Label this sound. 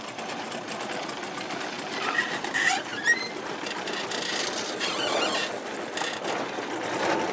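fishing reel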